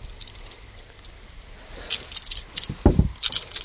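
Small metallic clicks and rattles of pliers and a lure's hooks being worked loose from a fish in a landing net, with a dull thump about three seconds in.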